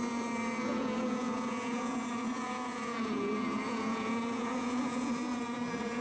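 Several radio-controlled racing boats running at speed on the water, their small engines making a steady, high buzzing whine. The pitch dips briefly about halfway through.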